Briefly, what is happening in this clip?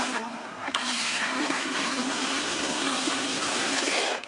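Water gushing from a garden hose into plastic buckets, filling them.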